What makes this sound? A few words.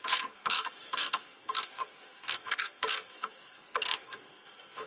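wrench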